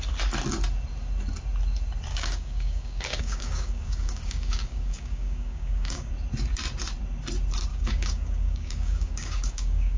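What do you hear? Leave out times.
Small plastic nail supplies handled by hand.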